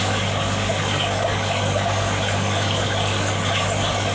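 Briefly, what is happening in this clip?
Steady hum of an aquarium pump with a soft running-water hiss, unchanging throughout.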